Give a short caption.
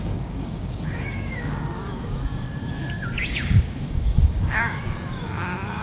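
A domestic cat meowing over and over: a dozen or so separate meows, some short and rising.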